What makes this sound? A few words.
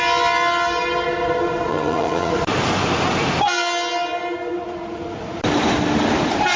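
train horn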